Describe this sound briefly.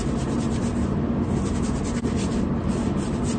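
Fingers rubbing dry shampoo into hair and tousling it: a faint, scratchy rustle.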